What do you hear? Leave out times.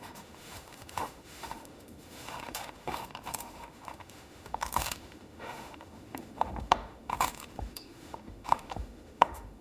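Pistachio shells cracked open by hand and dropped into a ceramic bowl, with shelled nuts tapped into a glass bowl.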